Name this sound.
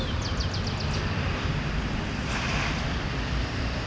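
bird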